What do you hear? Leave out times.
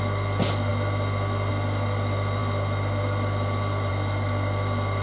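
Electric saw-blade sharpening machine switched on, its grinding-wheel motor running with a steady hum.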